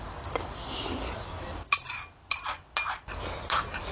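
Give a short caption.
A ceramic spoon clinking and scraping against a ceramic rice bowl in a string of sharp clicks, with quiet chewing before them.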